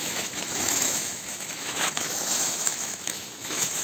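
Rustling and light crackling of dry twigs and needles on a forest floor, with a few soft clicks, as someone moves through tangled undergrowth.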